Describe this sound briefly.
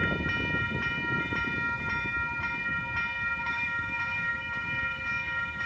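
Railway level-crossing warning bells ringing steadily and continuously, a bright repeating metallic ring that carries on without a break. Underneath, a low rushing noise swells and fades several times.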